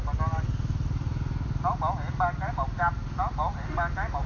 Speech > Solo speech
Nón Bảo Hiển Ba Cái Một Trăm
Man sell helmet say 'Nón bảo hiểm ba cái một trăm, xả hàng luôn bà con ơi'. Record use iPhone 7 Plus smart phone 2025.10.18 16:38
sell, business, viet, male